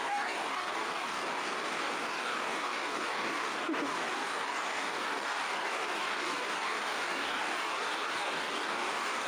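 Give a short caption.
Creek water rushing and splashing steadily over a small cascade of rocks and a pile of sticks.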